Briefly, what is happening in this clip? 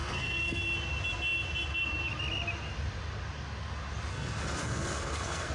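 Steady low rumble of road traffic.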